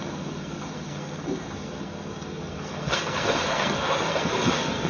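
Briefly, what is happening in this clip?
Wind and water noise aboard a small boat on open sea, rising and falling.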